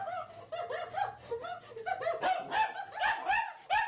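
Pomeranian whining and yipping in a high-pitched run: wavering, joined whines at first, then separate short yips about four a second.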